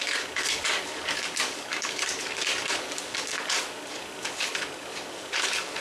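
Butter stick's paper wrapper crinkling in many short, irregular crackles as it is handled and the butter is pushed off it with a spatula.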